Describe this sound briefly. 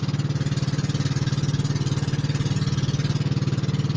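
Outrigger bangka boat's engine running at a steady cruising speed, a constant drone with an even rush of wind and water over it.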